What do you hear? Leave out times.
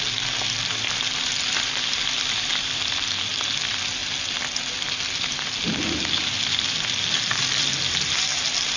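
Two kingfish fillets frying skin-side down in oil in a stainless steel pan: a steady sizzle with many fine crackles, as the skin crisps over slow to medium heat.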